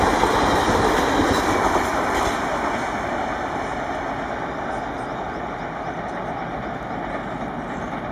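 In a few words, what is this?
diesel locomotive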